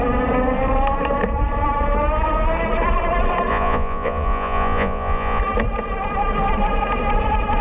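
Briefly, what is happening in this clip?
A 48-volt, 350-watt geared rear hub motor whining under pedal assist at speed.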